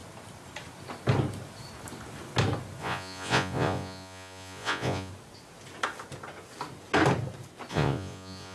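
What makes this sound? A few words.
knocking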